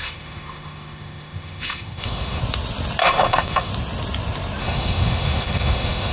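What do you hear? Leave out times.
Insects droning in steady high-pitched tones that shift abruptly at several cuts, over a low wind rumble on the microphone, with a few scattered sharp knocks and rustles.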